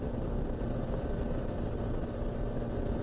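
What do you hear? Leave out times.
2017 Arctic Cat Wildcat Trail 700 side-by-side running hard at a steady high engine speed near its top speed of about 60 mph. A steady engine note sits under heavy wind and road noise.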